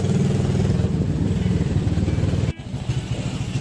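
Small motorcycle engine running steadily with a rapid low pulse. It breaks off abruptly near the end, and a similar engine sound carries on after the break.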